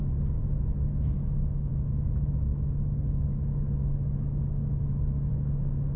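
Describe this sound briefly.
Scania R440 truck's diesel engine running steadily under way, with road noise.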